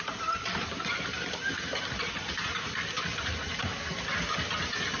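Treadmill running with footfalls thudding on the belt, mixed with many irregular small clicks and knocks as a dog's claws scrabble on the treadmill deck, and a steady hiss.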